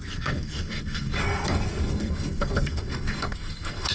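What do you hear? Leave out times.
Hands working at a sailboat's centerboard lifting cable and lever: irregular clicks, knocks and rattles.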